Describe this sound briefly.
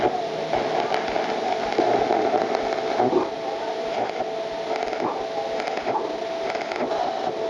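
Stick (arc) welding of small square steel tubing with a coated electrode: the arc gives a steady crackling hiss, with a steady hum underneath.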